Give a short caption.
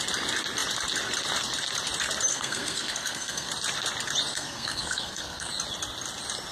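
Footsteps on a dirt path: quiet, irregular light crunches and clicks.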